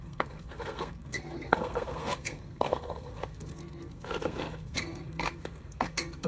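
A metal spoon scraping and knocking against a wooden chopping board and the rim of a pressure cooker as paneer cubes are pushed off the board into the pot. The clicks and knocks come irregularly.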